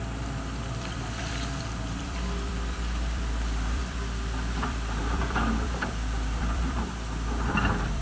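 Doosan DX140W wheeled excavator's diesel engine running steadily under load while it digs, with a few short knocks and scrapes of the bucket working rock and soil in the second half.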